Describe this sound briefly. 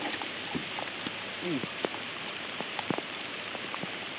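Steady rain falling on the lake and the boat: a constant hiss with frequent sharp taps of single drops.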